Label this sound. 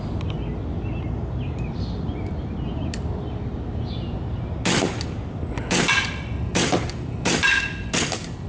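airsoft pistol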